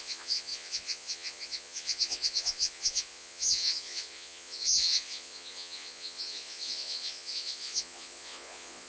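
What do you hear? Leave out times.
Pied kingfishers calling.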